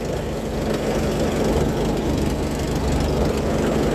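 Small light aircraft's engine running steadily at low power as the plane taxis across grass.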